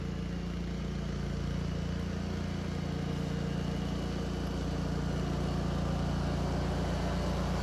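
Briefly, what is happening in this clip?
Cub Cadet 106 garden tractor's single-cylinder Kohler engine running steadily at working speed while mowing grass.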